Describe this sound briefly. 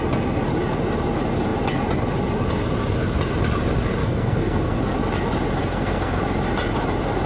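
Motor draisine running along a narrow-gauge railway track: a steady engine drone with the wheels rattling and clicking over the rough rails and joints.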